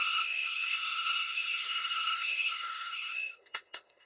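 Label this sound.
thickness planer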